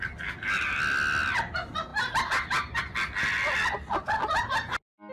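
A person screaming and laughing loudly in rapid short bursts, with two longer held shrieks. About five seconds in it cuts off abruptly, and soft keyboard notes begin.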